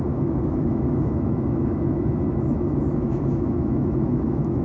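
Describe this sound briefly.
Steady cabin noise inside a Boeing 737 MAX 8 during descent: an even, low rumble of airflow and the CFM LEAP-1B engines, with a faint steady high tone above it.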